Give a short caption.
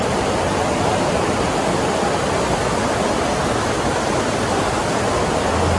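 Steady rushing of a mountain river's rapids, shallow white water running over boulders.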